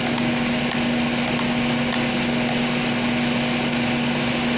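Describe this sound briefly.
Duct blaster fan running steadily with a constant hum, pressurizing the ductwork for a leakage test.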